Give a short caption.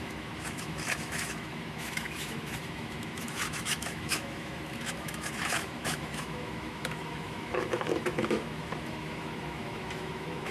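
Scattered clicks, knocks and clinks of kitchen utensils and dishes being handled over a steady low hum.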